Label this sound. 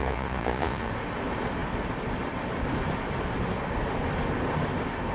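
passing train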